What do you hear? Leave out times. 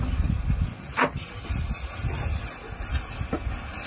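Burning matchstick chain fizzing and crackling, with sharp pops as match heads flare.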